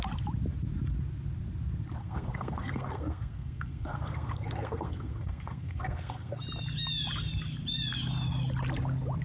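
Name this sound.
kayak paddle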